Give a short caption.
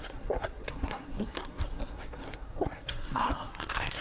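Biting and chewing crunchy jelly: a dense run of sharp crackles and clicks.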